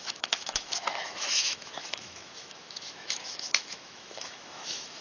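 Trading cards and their packaging being handled: short rustles and several sharp clicks and taps, the loudest click about four seconds in.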